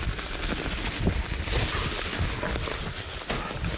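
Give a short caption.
Wind buffeting the camera microphone while riding a mountain bike, with rumble and short knocks from the tyres on the rough trail.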